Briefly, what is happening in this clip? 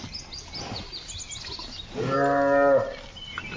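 Cows mooing.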